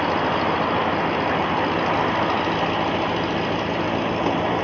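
Boeing 747-400 freighter's four jet engines running as the jet rolls along the runway, a steady, even rush of engine noise.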